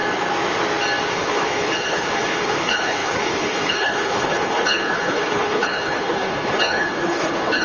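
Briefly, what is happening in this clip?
Amtrak Acela Express high-speed electric trainset pulling in and slowing along the platform.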